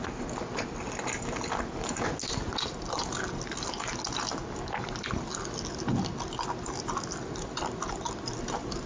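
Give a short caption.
Close-miked chewing of mozzarella-filled rice cakes (cheese tteok): many short, irregular mouth clicks.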